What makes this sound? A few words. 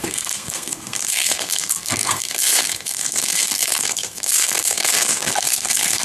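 foil wrapper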